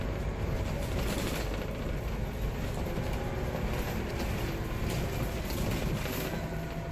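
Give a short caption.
Scania CN94UB Omnicity single-deck bus under way, heard from inside the saloon: a steady low engine and road rumble with a thin whine that slowly rises and falls in pitch as the bus changes speed.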